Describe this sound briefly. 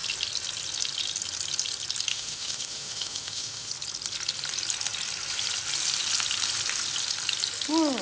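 Marinated vegetarian mock-meat pieces sizzling and crackling in hot oil in a frying pan.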